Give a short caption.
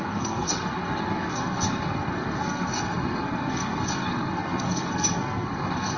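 Steady background hum with small scattered clicks and taps of hands handling Play-Doh and little toy pieces.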